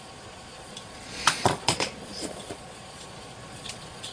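Small metal screening can of a transistor-radio IF transformer clicking and scraping as a fine tool prises at its tabs and the can is worked off the coil. There is a cluster of sharp metallic clicks about one and a half seconds in, then a few lighter ticks.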